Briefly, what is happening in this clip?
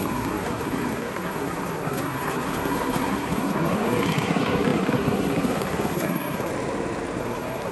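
Cars driving past close by on a street.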